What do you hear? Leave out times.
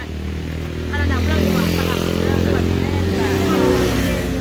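A motor vehicle passing on the road.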